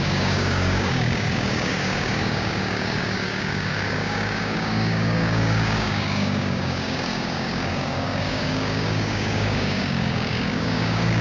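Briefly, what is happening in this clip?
Race car engines running laps on a small oval track, loud and continuous.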